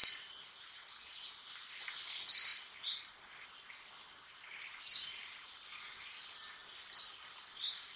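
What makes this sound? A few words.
bird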